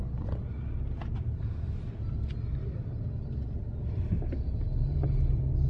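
Low, steady rumble of a vehicle running, with a steady low hum joining about four and a half seconds in.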